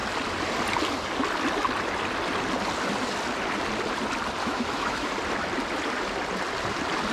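River water flowing steadily over its bed, a continuous rushing hiss.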